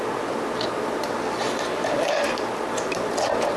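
Sticky slime putty stretched into a thin bubble being handled, giving a series of small clicks and crackles. The two loudest come about two and a half and three and a half seconds in.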